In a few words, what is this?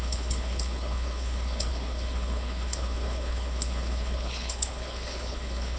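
computer mouse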